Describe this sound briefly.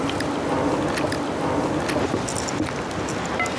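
Wooden spatula stirring mushroom chicken in sauce in a large metal pan over a wood fire, with a steady sizzle and repeated sharp knocks and clinks of the spatula against the pan.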